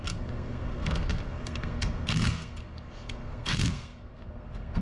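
Cordless impact driver hammering in short bursts of rattling blows, with lighter clicking between, two louder bursts about two and a half and four seconds in. It is snugging down camshaft cap bolts on a Valvetronic cylinder head lightly, not to torque.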